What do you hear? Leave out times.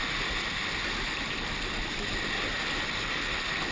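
Water sloshing and splashing around a sea kayak's hull and paddle in a choppy sea, with swell washing against rocks and some wind on the microphone.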